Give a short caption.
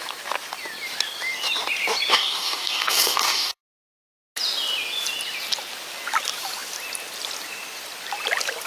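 Kayak paddles dipping and splashing in slow river water, with small birds chirping and calling throughout.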